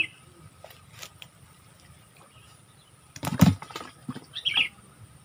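Two short, high bird chirps, one near the start and one about four and a half seconds in, over a very quiet outdoor background. About three seconds in there is a brief, louder burst of handling noise close to the microphone.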